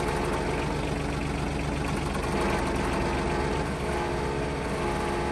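Yanmar Ke-3 small tractor's engine idling steadily.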